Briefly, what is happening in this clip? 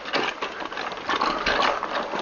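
Loaded Magicycle Cruiser e-bike rolling downhill over a rough gravel and dirt track: tyres crunching on stones while the frame, rear rack and handlebar-mounted gear rattle and knock with every bump. There are several louder bursts of clatter.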